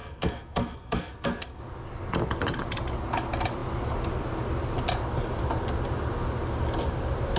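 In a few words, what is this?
hammer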